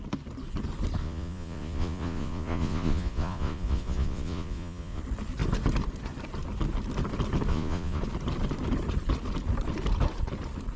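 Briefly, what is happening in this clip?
Nukeproof Mega 290 mountain bike riding down a rough downhill trail: tyres rolling over dirt and the bike rattling and clattering over the bumps, under a steady rush of noise.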